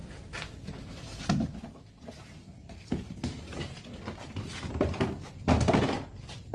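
Irregular knocks, bumps and scrapes against wooden cage boards as a large reticulated python is handled and moved between wooden cages; the loudest knocks come in a cluster towards the end.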